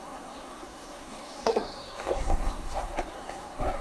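Hands handling a watch presentation box and lifting a steel-bracelet watch from its cushion. It is quiet for the first second and a half, then comes a sharp click, then a few soft taps and knocks over a low handling rumble, and another knock near the end.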